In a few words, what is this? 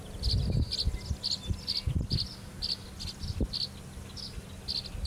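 cricket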